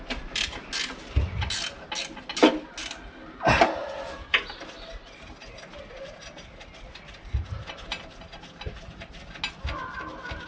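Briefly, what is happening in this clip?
Spanner working bolts loose on a throttle-cable bracket on an engine's inlet manifold.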